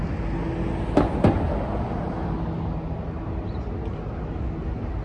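City street ambience: a steady low traffic rumble with a faint hum, and two sharp knocks about a second in, a quarter second apart.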